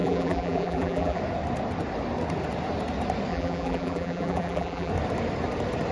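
O gauge model freight cars rolling past on three-rail track: a steady rumble of metal wheels on the rails, with light, rapid clicking throughout.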